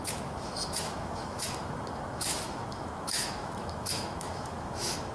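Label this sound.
ferro rod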